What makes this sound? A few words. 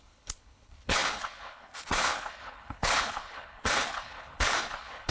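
pistol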